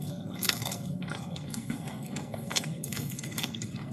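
A cat chewing on a mouse it has caught: faint, irregular clicks at uneven intervals over a low steady hum.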